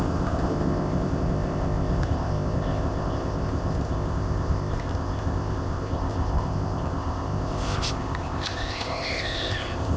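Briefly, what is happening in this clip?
Wind buffeting the microphone: a steady low rumble with no letup.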